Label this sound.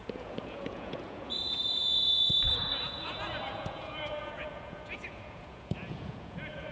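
football match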